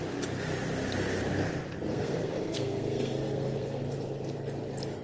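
A motor vehicle's engine running with a steady low rumble that fades away near the end, with a few sharp small clicks over it.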